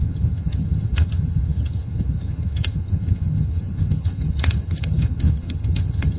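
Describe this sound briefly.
Wood campfire crackling, with irregular sharp pops and snaps over a low, steady rumble.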